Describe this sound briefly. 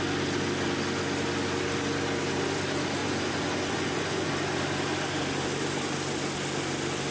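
Small gasoline engines of a skid steer and its front-mounted snowblower running steadily, loud and continuous, as the blower works through snow. The snowblower has its own 13 hp Honda-clone engine.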